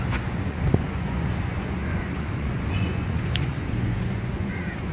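Outdoor background: a steady low rumble, with one sharp click about a second in and a few faint short chirps.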